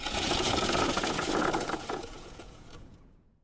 Sound effects > Objects / House appliances
Sound of toy car rolling on gravel. Recorded on AT879 and mixed in Adobe Audition.
childish, toy, toycar